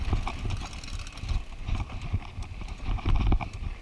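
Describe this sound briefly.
Mountain bike rolling over bare rock slab, picked up through the handlebar mount: the bike rattles with irregular sharp knocks as the tyres hit bumps, over a steady low rumble.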